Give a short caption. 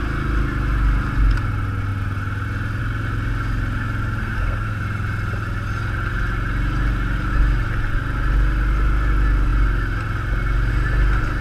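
ATV engine running steadily at low speed while the machine crawls up a rough, rocky dirt trail, with a few knocks as it bounces over rocks.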